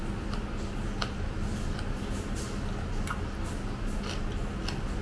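Chewing a mouthful of spicy salad, with a few faint, scattered crunchy clicks, over a steady low room hum.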